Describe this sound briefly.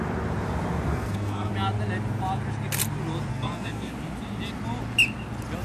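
Road traffic passing on a highway: car engines running and now and then pulling away with a rising pitch, over a steady background of road noise.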